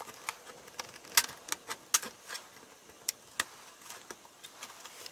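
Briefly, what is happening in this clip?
Plastic snap-fit clips of an HP Pavilion laptop's top case clicking and snapping loose as a plastic pry tool and fingers work along the seam between the keyboard deck and the base. The snaps are sharp and irregular, with handling clatter between them.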